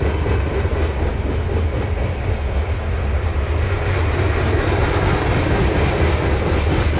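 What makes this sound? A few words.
freight train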